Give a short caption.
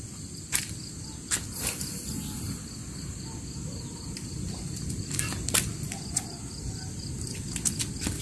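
Outdoor ambience.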